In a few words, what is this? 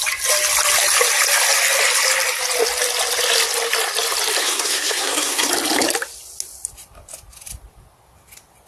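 pouring water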